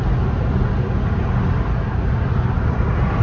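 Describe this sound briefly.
Steady road and tyre noise inside a moving car's cabin at highway speed, heaviest in the low rumble.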